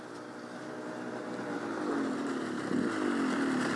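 Off-road dirt bike engine approaching up a gravel climb, growing steadily louder, its pitch falling and rising as the rider works the throttle.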